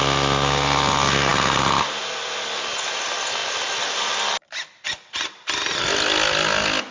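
Hammer drill boring into a concrete slab floor with a dust-extraction vacuum running alongside; the hole is drilled only to a set shallow depth. The drill runs hard for about two seconds while the vacuum keeps going, there are a few short clicks, then another run, and everything winds down near the end.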